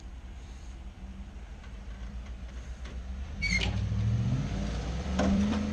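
Ford 4x4 pickup's engine pulling a loaded boat trailer up out of the pond over a steep dirt ramp. It runs steadily at first, then revs up under load about three and a half seconds in, with a sharp knock. A second, higher surge near the end falls away.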